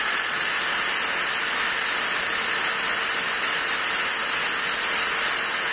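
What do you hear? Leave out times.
Electric drill spinning a DTE-1 tachometer sensor.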